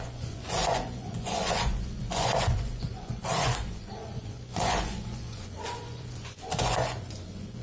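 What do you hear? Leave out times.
Kitchen knife chopping a peeled onion on a wooden cutting board.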